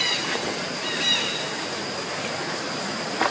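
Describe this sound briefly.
Steady drone of forest insects with scattered short bird chirps.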